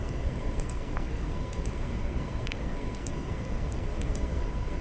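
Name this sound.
computer mouse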